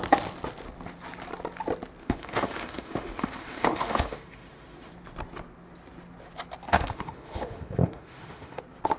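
Hands opening a cardboard trading-card box: scattered taps, scrapes and rustles of the cardboard being handled and its inner box pulled out, over a faint steady low hum.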